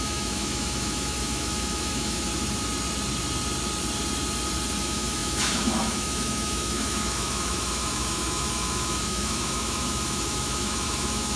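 MultiCam 3000 series CNC router homing its servo-driven axes: a steady machine hiss and hum with a faint high steady whine. There is a single click about five and a half seconds in.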